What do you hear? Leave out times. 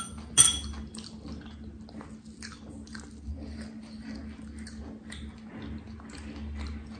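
Close-miked chewing of pani puri.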